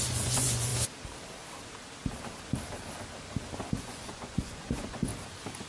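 Pen writing by hand, its tip making sharp, irregular ticks and scratches on the surface as letters are drawn. Before that, a loud rushing noise over a low hum cuts off suddenly about a second in.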